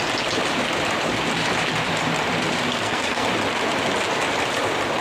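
Model railway train running along the track past the microphone: a steady hissing rumble of wheels on rail with faint clicks.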